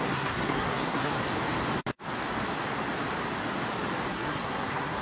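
Muddy floodwater rushing in a fast torrent over a road, a steady, even rush of water noise. It drops out for a split second about two seconds in.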